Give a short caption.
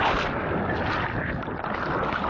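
Rushing water on a natural rock water slide pouring over and around the camera microphone as a person slides down the chute, a loud dense rush that ends in a splash into the pool.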